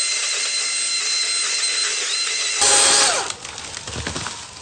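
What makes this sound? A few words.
chainsaw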